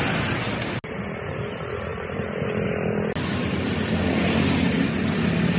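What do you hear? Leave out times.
Street traffic noise dominated by motor vehicle engines running close by.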